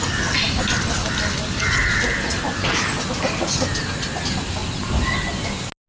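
Backyard chickens clucking in a rooftop coop, scattered short calls, with a brief dropout in the sound about six seconds in.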